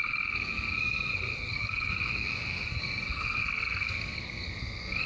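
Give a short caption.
A chorus of frogs calling.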